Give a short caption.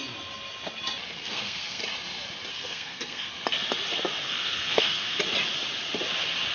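Chicken, cauliflower and potato sizzling in an iron kadai over a wood fire, with a metal spatula clicking and scraping against the pan as the food is stirred.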